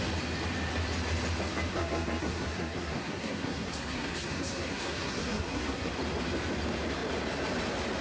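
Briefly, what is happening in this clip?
Freight train of covered grain hopper cars rolling past at close range: a steady rumble of steel wheels on rail with rhythmic clickety-clack over the joints, and a few brief high-pitched squeaks from the wheels.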